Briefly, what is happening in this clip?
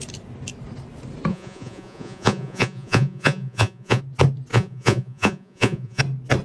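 Scraping and rubbing on a round mold disc: a rough rubbing.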